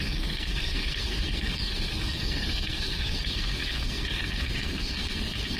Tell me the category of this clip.
Soundscapes > Nature